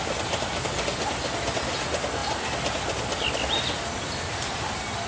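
Large sawmill band saw running as a timber slab is fed through it: a steady mechanical rattle. A few short, high chirps come through about three and a half seconds in and again near the end.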